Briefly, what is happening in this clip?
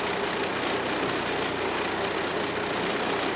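Charter fishing boat's engine idling, a steady, unbroken drone.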